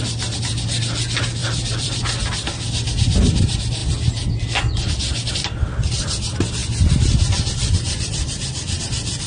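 A brass wire brush is scrubbed by hand back and forth over a Brembo brake caliper in rapid, even strokes, with a brief pause about five and a half seconds in.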